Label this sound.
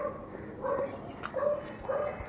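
animal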